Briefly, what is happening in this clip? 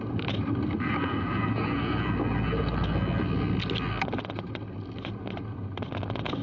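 Mountain bike riding over a rough, muddy dirt track, heard from a bike-mounted action camera: steady wind noise on the microphone and tyre rumble, with frequent clicks and rattles from the bike over bumps.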